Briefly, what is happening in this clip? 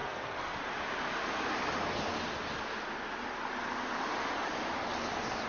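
Road traffic passing on a busy multi-lane street, a steady tyre and engine hiss.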